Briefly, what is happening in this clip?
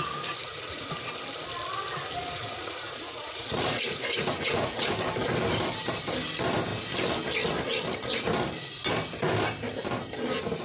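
Tomato-onion masala sizzling in an aluminium pot.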